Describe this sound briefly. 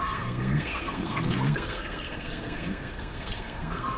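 Natural wildlife soundscape of water trickling and splashing.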